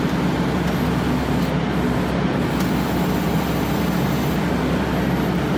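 Kubota skid steer's diesel engine running steadily while its hydraulics swing the boom mower arm up and out to the side. It starts abruptly and holds an even level.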